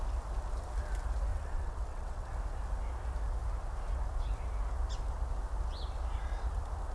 Tempelhofer Feld, Berlin, Deutschland - January afternoon ambience
at the poplars, afternoon in January, a few dun crows, dry leaves in the wind, Autobahn drone
(Sony PCM D50, DPA4060)